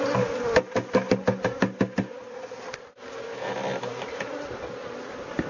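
Honeybees buzzing in a steady, close hum over an open hive. A little after half a second in comes a quick run of about eight sharp knocks lasting about a second and a half, and the sound cuts out for a moment about two and a half seconds in before the hum resumes.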